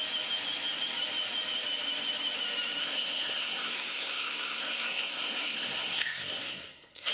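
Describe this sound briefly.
Cordless drill with a spiral auger bit boring a hole through a plaster ceiling panel.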